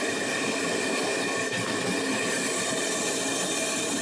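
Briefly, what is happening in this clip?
Water in a toilet cistern churning violently like a geyser around the float-ball fill valve, a loud continuous noise with steady humming tones running through it. It is a plumbing fault whose cause is unknown.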